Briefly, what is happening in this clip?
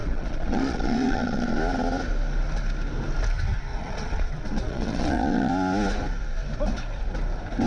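Enduro dirt bike engine heard close up from on the bike, revving up and dropping back again and again as the rider accelerates and shifts at race pace over rough grass.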